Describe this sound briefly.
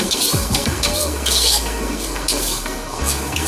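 Metal spatula scraping and clinking against a steel kadai as a thick spice masala paste is stirred, with a string of short taps and scrapes.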